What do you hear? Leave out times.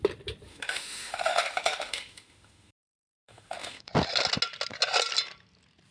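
Water poured from a bucket splashing over land snails being rinsed on the grass, in several pours. After a brief break, water is poured from a metal pan into a pot of snails, with some clinks and a knock.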